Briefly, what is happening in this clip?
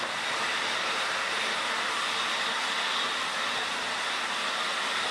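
Airbus A310's twin jet engines running at high power on the departure roll down the runway: a loud, steady jet roar with several whining tones held throughout.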